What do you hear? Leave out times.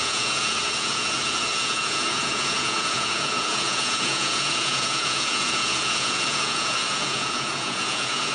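The cutting reel of a Toro GreensMaster Flex 21 greens mower, spun backwards by an electric drill, grinds against the bed knife through lapping compound.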